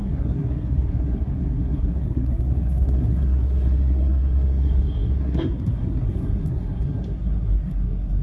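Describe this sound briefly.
Engine and road noise of a moving vehicle heard from inside its cabin: a steady low rumble throughout.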